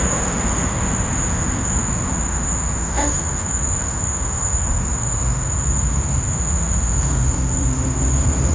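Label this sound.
insects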